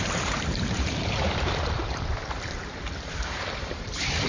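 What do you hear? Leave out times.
Small waves washing up on a sandy beach, swelling and fading several times, with wind rumbling on the microphone.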